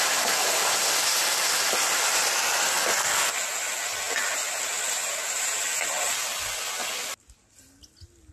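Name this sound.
wok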